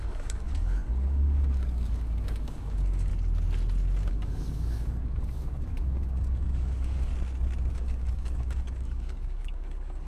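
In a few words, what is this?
rumble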